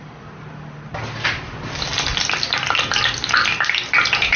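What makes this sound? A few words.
frying oil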